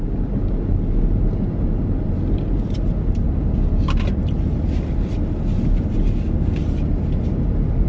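Road and engine noise heard from inside a moving car's cabin: a steady low rumble, with a few faint light clicks.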